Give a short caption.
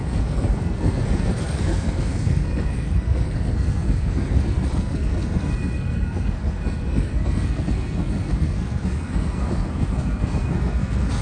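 Freight train of tank cars and covered hopper cars rolling past at steady speed: a continuous rumble of steel wheels on rail, with clickety-clack as the wheels cross the rail joints.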